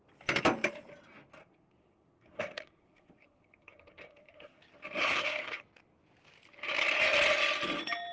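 Metal jack gear clanking and scraping against pavement as the car is let down and the jacks are pulled out: several loud metallic bursts, the last two longest. The last ends in a brief metallic ring.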